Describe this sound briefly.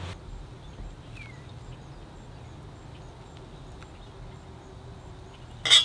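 Metal tableware handled on a camp table: faint small clicks.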